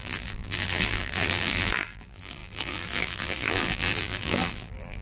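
Clear plastic packaging bag crinkling as it is handled, with metal bracket parts inside, broken by a couple of sharp clicks about two seconds and four and a half seconds in.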